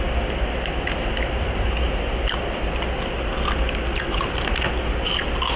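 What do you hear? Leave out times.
Close-up crunching and chewing of chicharon (crisp fried pork cracklings), with irregular crisp crunches scattered throughout over a steady low hum.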